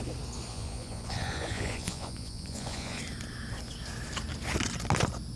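Tiny plastic items and their wrapping being handled and peeled by hand: scattered light clicks and rustles, with one sharp click about five seconds in, the loudest sound.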